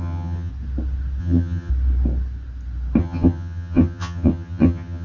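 Light, irregular clicks of steel tweezers on a small capacitor and circuit board as the part is pressed into place, over a low steady hum that fades near the end.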